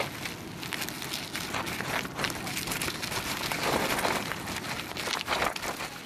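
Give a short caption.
Bicycle tyres crunching over loose gravel and black volcanic sand, a dense crackle of grit under the wheels, which keep sliding in the soft sand.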